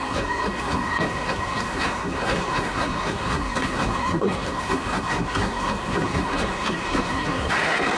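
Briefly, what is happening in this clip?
HP Envy 6020e inkjet printer printing a colour page.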